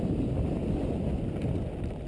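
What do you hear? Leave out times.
Wind rushing over a skier's camera microphone during a fast downhill run.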